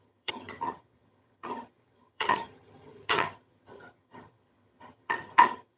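A spatula scraping and stirring thick masala paste around a nonstick frying pan, sautéing it in oil, in short irregular strokes with the loudest scrapes about halfway through and near the end.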